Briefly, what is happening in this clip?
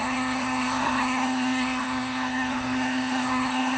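Electric heat gun running steadily: a constant hum under an even rush of blown air, with no change in speed.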